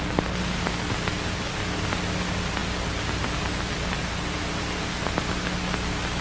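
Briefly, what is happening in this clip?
Background noise of an old film soundtrack: steady hiss with a low hum underneath and scattered clicks and crackles.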